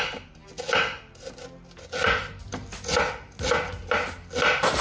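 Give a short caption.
Chef's knife chopping an onion on a wooden cutting board.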